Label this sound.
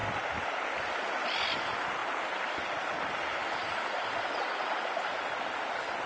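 outdoor ambience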